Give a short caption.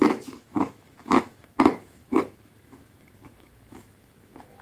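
Close-miked biting and chewing of a crisp pizza crust.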